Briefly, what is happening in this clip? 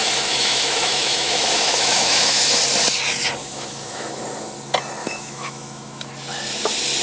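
Hypertherm Powermax30 AIR plasma cutter cutting steel plate: a loud, steady hiss from the arc and air jet.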